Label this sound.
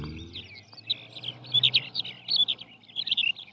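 birds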